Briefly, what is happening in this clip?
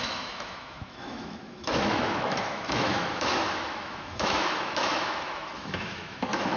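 A wooden bucket with metal hoops knocking and scraping on a concrete floor as a young giant panda shoves it around with its head inside: a series of about ten irregular thuds, each trailing off.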